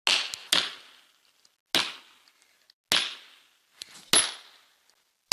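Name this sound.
felling wedge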